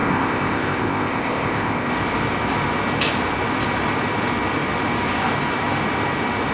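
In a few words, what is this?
background hiss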